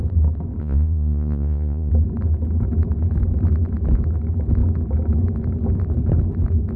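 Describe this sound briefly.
Bicycle tyres rumbling over brick block paving, with frequent sharp clicks and rattles from the bike and the handheld phone.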